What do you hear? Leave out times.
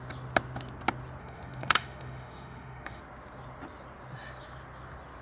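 Plastic clips of a carbon-fibre side-mirror cap snapping and tapping against the BMW 440i's mirror housing as the cap is pressed into place.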